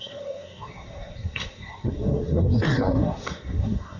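A rushing whoosh of noise with a few sharp clicks, loudest in the second half, over faint bird chirps.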